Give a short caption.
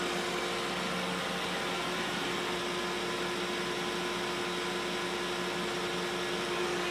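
Roomba robot vacuum running across a hardwood floor: a steady whir from its suction motor and brushes, with a few constant tones in it.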